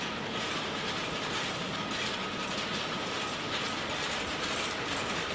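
Computer-controlled tulip bunching machine running: a steady mechanical clatter of conveyor and grippers, with many small rapid clicks.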